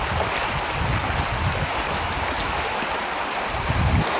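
Shallow river running over stones, a steady rush of water, with wind buffeting the microphone in low rumbling gusts, strongest near the end.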